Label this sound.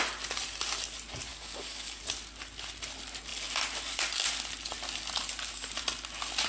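bubble wrap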